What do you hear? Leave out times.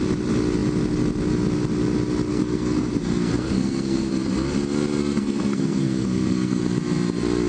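Kawasaki KLX250SF's single-cylinder four-stroke engine breathing through a Muzzy aftermarket exhaust, running hard at road speed.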